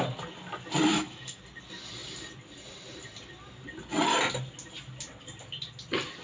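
Handling noises as wet potato slices are gathered up by hand: a few separate brief knocks and rustles over a quiet background, the loudest about four seconds in.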